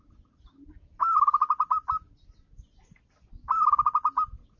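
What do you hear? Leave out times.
Zebra dove (perkutut) calling.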